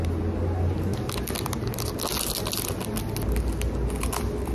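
Plastic wrappers of small individually wrapped sweets crinkling and tearing as they are opened, a dense run of crinkles in the middle and a few more near the end, over a low steady hum.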